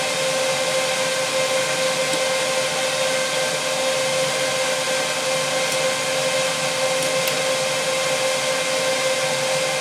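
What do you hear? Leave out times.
K40 laser engraver running with its fans, a steady whirring hum with a clear whine.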